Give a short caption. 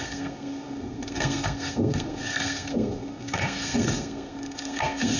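Kitchen knife slicing leek into fine julienne strips on a plastic cutting board.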